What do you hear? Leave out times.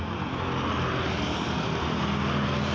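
Road traffic passing close by.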